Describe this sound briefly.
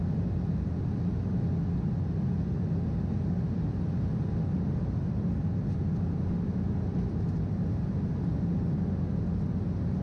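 Steady cabin noise inside an Embraer 190 airliner in flight: a constant low rumble of airflow and its GE CF34 turbofan engines, with a faint steady tone running through it.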